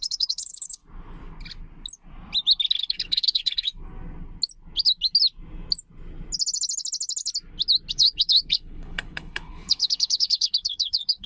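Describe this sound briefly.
A caged leaf warbler (柳莺) singing.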